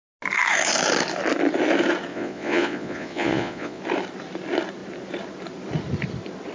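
A loud crunch as someone bites into a crispy fried chicken drumstick with a flour-and-starch coating, then a string of softer crunches from chewing that fade away.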